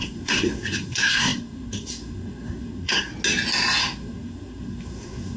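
Metal spoon clinking and scraping against a ceramic plate while scooping up fish and broth: a sharp clink and a short scrape about half a second in, then a cluster of clinks and another scrape around three to three and a half seconds in.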